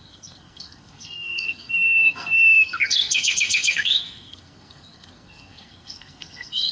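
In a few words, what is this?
bird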